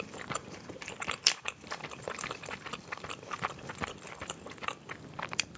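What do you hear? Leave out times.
Close-miked ASMR eating sounds: shells of mala crayfish cracking and being peeled apart with gloved hands, mixed with chewing, as many quick irregular crackles and a few sharper cracks.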